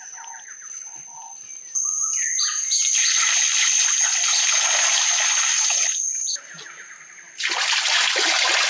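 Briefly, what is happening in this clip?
Water poured from a clay pot, splashing into a shallow cement-lined pond, in four long pours with short breaks between them. A steady high whine runs under the pours.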